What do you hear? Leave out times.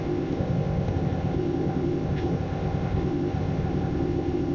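Cabin noise of a Boeing 777-300ER climbing after takeoff, heard beside the wing: the GE90-115B engines give a steady, loud rumble with a couple of steady hums above it.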